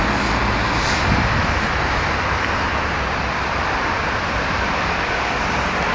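Steady road traffic noise: the continuous hiss of cars driving on a wide road.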